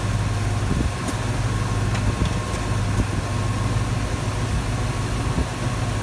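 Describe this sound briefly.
Pickup truck engine idling steadily, with a faint steady whine above it. A few clicks and knocks from handling the plow hookup.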